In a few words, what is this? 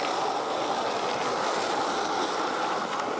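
skateboard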